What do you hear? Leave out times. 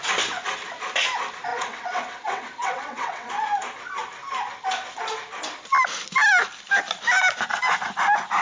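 Young puppies squealing and whimpering in many short, high, rising-and-falling squeaks in quick succession.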